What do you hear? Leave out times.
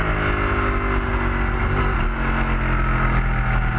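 Yamaha YZF-R1 sportbike's inline-four engine at track speed, revs climbing and falling as the rider accelerates and brakes through the corners.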